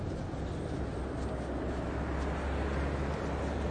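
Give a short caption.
Road traffic passing on a busy street.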